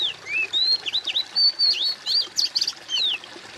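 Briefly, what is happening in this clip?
Oriental magpie-robin (kacer) singing.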